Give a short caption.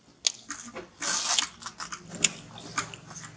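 Metal spoon scraping and clicking in a plastic cup of jelly as it is stirred and scooped: a run of faint, short clicks and scrapes.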